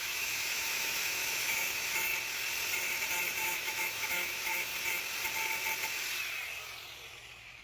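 Electric angle grinder grinding paint off a steel frame: a steady high whine over the rough rasp of the disc on metal. About six seconds in it is switched off and the whine falls away as the disc spins down.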